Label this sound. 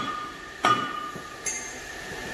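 hammer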